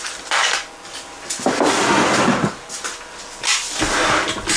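Kitchen utensils and a metal mixing bowl being handled on a countertop: a string of scattered knocks and clinks, the loudest about two seconds in.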